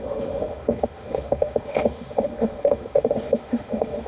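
Dance drum beaten in a quick, uneven rhythm of about three to four strikes a second for a troupe of matachín dancers, with one sharper crack about two seconds in.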